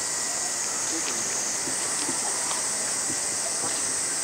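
Steady high-pitched drone of a summer cicada chorus, a continuous hiss with no break, with a few faint ticks under it.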